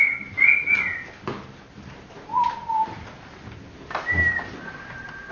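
Whistling in held high notes: a short run of steady notes, a single lower note about two seconds in, then two more held notes near the end, with a few faint knocks between them.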